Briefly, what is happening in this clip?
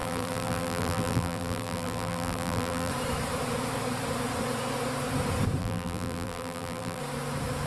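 Honeybee swarm in flight: thousands of bees' wingbeats blending into one loud, steady buzzing hum.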